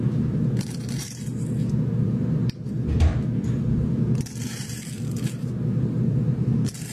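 Apple snail egg clutch being crushed under a plastic measuring cup on a wooden board: crisp crackling crunches in about four bursts, over a steady low drone.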